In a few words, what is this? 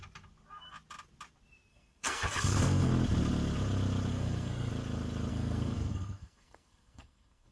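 car engine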